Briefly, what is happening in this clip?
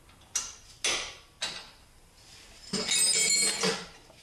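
Steel wrench clinking on the wheel hub's mounting bolts while they are worked loose.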